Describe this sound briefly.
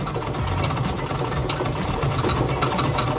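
Bank coin-counting deposit machine running, its motor humming steadily while coins rattle and click through the sorter as they are counted.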